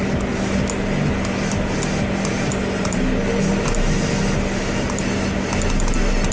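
Light, irregular clicking of computer keyboard keys over a steady low electrical hum.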